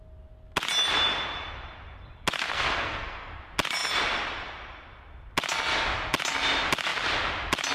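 IWI Tavor bullpup rifle with a 9mm conversion kit firing eight semi-automatic 9×19mm shots at an uneven pace, roughly a second apart, the last few faster. Each shot is followed by a long fading echo, and several leave a brief ringing tone.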